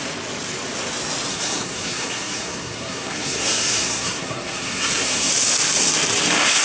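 Wind buffeting the camera microphone, a steady rushing hiss that grows brighter in the second half, swells to a loud gust about six and a half seconds in, and cuts off suddenly.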